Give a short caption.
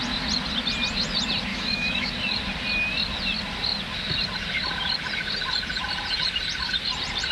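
Outdoor waterhole ambience: many birds chirping over a dense, steady, high-pitched pulsing chorus of small calling animals.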